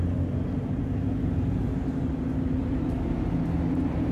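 Steady low motor hum with an even, unbroken drone.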